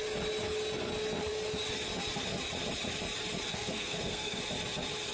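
Electric hand mixer running at a steady speed, a steady motor whine over the churning of its beaters whipping heavy cream in a glass bowl.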